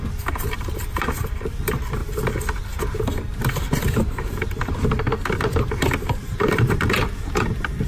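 Irregular small clicks and rustles of a cable being fed by hand through a gap in a car's plastic dashboard trim, rubbing against the plastic and the footwell carpet.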